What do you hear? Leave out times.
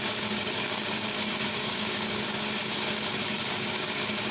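Aster gauge 1 live-steam model locomotive Lion running steadily on a rolling-road test stand.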